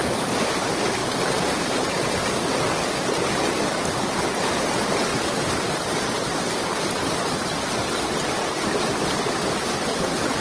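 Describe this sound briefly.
Impounded water rushing steadily through a breach cut in a beaver dam, a continuous churning rush as the flooded pond drains.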